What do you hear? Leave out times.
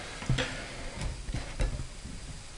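A few faint, scattered clicks and light knocks from a camera being picked up and handled, a couple of them a little louder.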